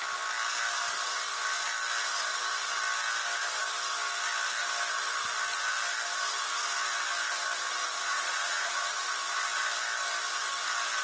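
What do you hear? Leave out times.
Small bench belt grinder running with a steady whir as a sword's edge is sharpened against its 400-grit belt.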